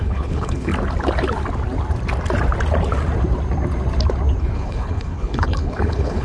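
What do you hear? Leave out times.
Kayak paddle strokes, with small splashes and drips of water as the kayak glides through still water, over a steady low rumble.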